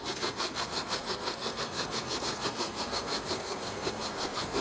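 Fine hand saw cutting through bone with quick, even back-and-forth strokes, about five a second.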